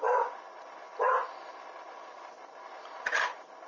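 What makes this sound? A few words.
dog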